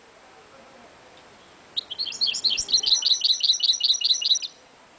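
Caged mule, a goldfinch × canary hybrid, singing one rapid phrase of quickly repeated high notes lasting about two and a half seconds, starting about two seconds in.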